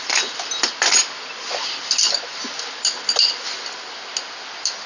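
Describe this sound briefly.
Metal clinks and knocks of hand tools and brake parts as a new rear brake rotor and caliper bracket are fitted.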